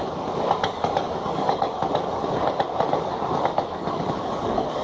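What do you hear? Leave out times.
WDM3A diesel locomotive with its superfast express train passing at speed.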